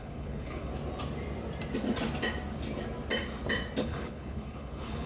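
Ramen noodles being slurped in several short, sharp slurps between about one and a half and four seconds in, with a hissy slurp near the end, over a steady low background hum.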